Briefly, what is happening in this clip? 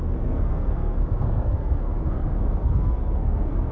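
Car driving along a town street.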